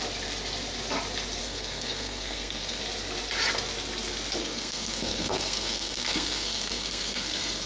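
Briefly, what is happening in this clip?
Chopped shallots, green chillies and garlic sizzling in oil in a kadai, being sautéed until golden while a slotted metal spatula stirs them.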